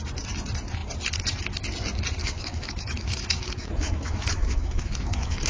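A toothbrush scrubbing a cat's teeth: rapid, uneven scratchy strokes of the bristles against the teeth.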